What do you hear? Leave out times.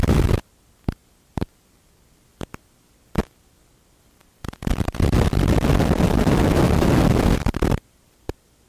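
Static on the audio of an analog FPV video receiver: a steady hiss broken by scattered sharp clicks.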